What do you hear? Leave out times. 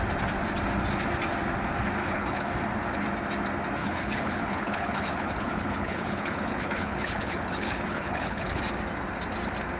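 JCB Fastrac 4220 tractor running steadily under load as it pulls a five-furrow reversible plough through the soil, with a faint clatter over the engine.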